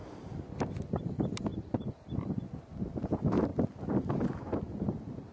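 Wind gusting against the camera microphone, uneven and buffeting, with scattered irregular clicks and rustles from the camera being handled as it pans.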